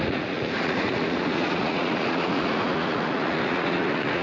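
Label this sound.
ocean waves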